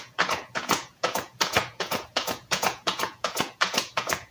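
A deck of oracle cards being shuffled by hand: a quick, even run of light card slaps, about five a second.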